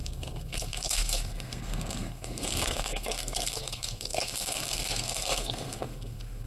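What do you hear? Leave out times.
Plastic being handled around a PSA-graded card slab.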